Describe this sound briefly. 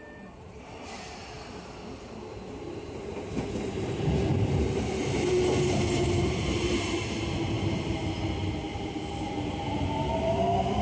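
A Keio 8000 series electric commuter train pulls away from the platform.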